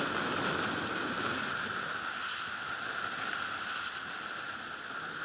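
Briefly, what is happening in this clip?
Sport motorcycle at highway speed, heard from a rider-worn camera: a steady rush of wind over the engine.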